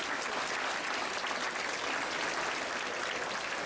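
Large crowd applauding steadily for a scoring strike in a kendo match.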